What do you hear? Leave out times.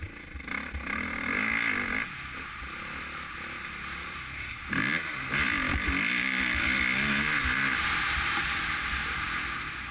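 Motocross bike engine revving hard and easing off in repeated surges as the throttle is opened and shut, heard from a helmet-mounted camera.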